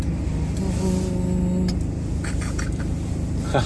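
Steady low rumble of a car travelling on the road, heard from inside the cabin.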